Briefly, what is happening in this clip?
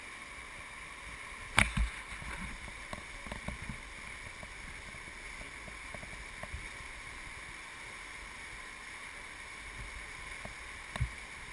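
Steady rush of whitewater pouring through a river rapid.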